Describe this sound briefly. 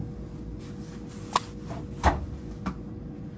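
Bedsheets being handled and loaded into a front-loading washing machine, with four sharp knocks from the machine and its door.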